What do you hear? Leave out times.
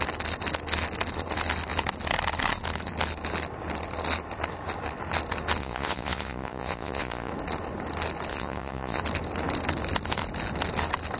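Road bike riding on asphalt, heard from a handlebar-mounted camera: steady wind buffeting on the microphone and tyre and road noise, with many small rattles and knocks from road vibration through the mount.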